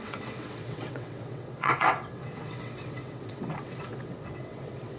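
A bowl being set down at a ceramic bathroom sink: a sharp double clink of dishware about two seconds in, with a brief ring, otherwise only faint room sound.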